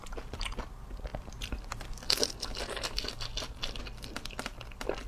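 Close-up crunching and chewing of a whole shell-on shrimp, its shell cracking between the teeth in a run of irregular crackles that are busiest about halfway through.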